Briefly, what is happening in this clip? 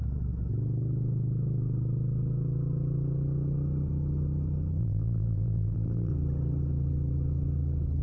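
Yamaha MT-07's 689 cc parallel-twin engine and exhaust running steadily at low speed.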